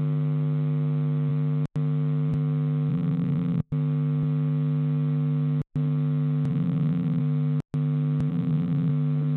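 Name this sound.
electrical hum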